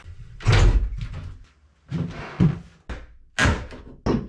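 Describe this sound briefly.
Knocks and hammer blows on wooden door framing: many separate thuds at irregular spacing.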